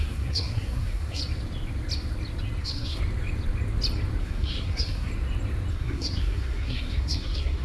In the temple plaza, Hot weather, Traffic Sound, Birdsong, Small village